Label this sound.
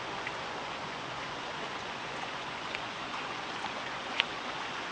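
waterfall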